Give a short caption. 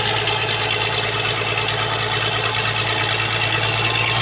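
International 676 tractor's diesel engine running steadily under load while pulling a fully loaded trailer through mud.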